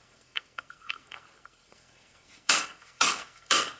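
A few light metal clinks, then a hand hammer striking a punch held in the eye of a red-hot steel hammer blank on the anvil, four sharp blows about two a second, driving the punch in to stretch the eye hole.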